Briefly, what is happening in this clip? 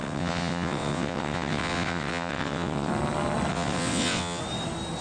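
Mikado Logo 600 electric RC helicopter flying aerobatics on a 12S battery: the whine of the motor and rotor head slides up and down in pitch with the load, broken by several whooshing rotor-blade swishes.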